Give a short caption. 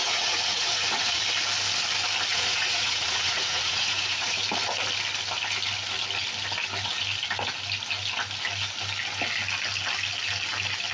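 Marinated chicken livers sizzling in hot oil in a non-stick frying pan.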